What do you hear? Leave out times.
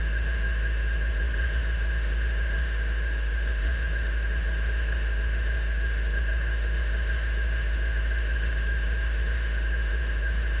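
Radical sports racing car idling in neutral while stationary: a steady low drone with a constant high-pitched whine.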